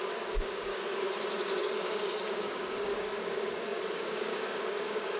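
A swarm of honeybees humming steadily while it is being hived into a small wooden box. A single low thump comes about half a second in.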